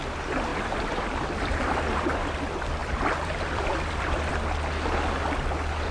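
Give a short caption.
Outdoor nature ambience: a steady rushing noise with faint crackles over a low rumble.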